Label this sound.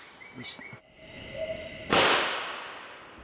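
air rifle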